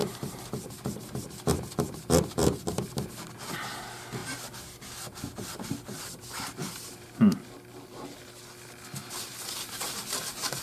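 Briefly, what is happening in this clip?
Paper towel wet with cleaner scrubbed back and forth over the wooden playfield of a 1971 Bally Four Million B.C. pinball machine.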